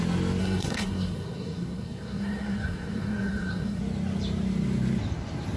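A steady engine hum that cuts off suddenly about five seconds in, with a single sharp metallic click about a second in. A distant rooster crows faintly in the middle.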